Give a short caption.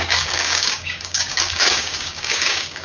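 Clear plastic packaging crinkling and crackling as the MSI Pen's box is handled and taken out of its bag.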